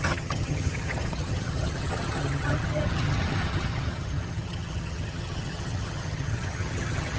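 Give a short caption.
Steady low rumble of wind on the microphone over small waves lapping on a rocky shore.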